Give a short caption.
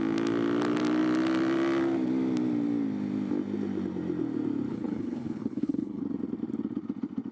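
Bajaj Pulsar NS200 single-cylinder engine running through a replica Akrapovic slip-on exhaust with the dB killer fitted.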